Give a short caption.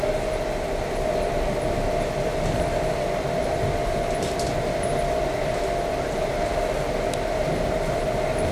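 ED4M electric multiple unit running at steady speed, heard from inside a passenger car.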